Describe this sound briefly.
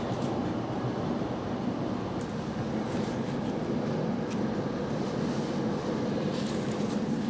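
Train running, heard from inside the passenger car: a steady rumble and rolling noise with a low hum.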